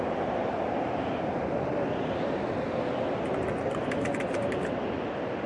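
Steady running noise of a moving vehicle, with a few faint clicks about halfway through.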